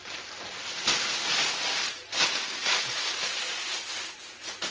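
Plastic mailer bag crinkling and rustling as cardboard boxes are pulled out of it, with a few sharp knocks as the boxes are handled and set down on a table.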